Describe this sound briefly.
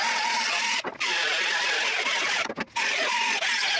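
Handheld grinder grinding steel, its motor whine drifting up and down in pitch as it bites, over a steady hiss of grinding. It stops abruptly several times, each time only for a moment.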